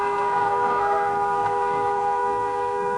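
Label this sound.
car horn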